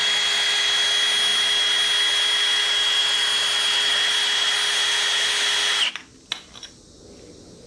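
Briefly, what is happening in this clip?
Cordless drill spinning a wire wheel against a thermostat housing, scouring the old gasket surface clean.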